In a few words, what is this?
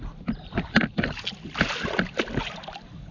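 oars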